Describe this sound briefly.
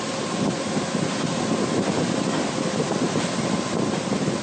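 Steady whir of a supercomputer room's cooling fans.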